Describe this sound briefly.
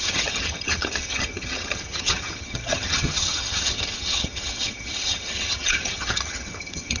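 Close-miked chewing and biting of a chicken burger.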